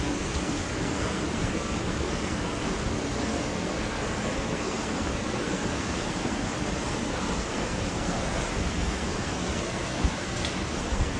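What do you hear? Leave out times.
Steady, loud rush of a river flowing below, an even hiss of moving water.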